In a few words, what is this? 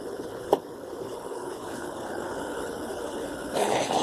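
room noise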